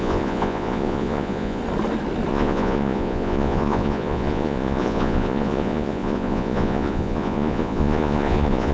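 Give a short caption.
Enduro e-bike riding over rough trail: a steady rolling rattle of tyres and bike, with scattered clicks and knocks.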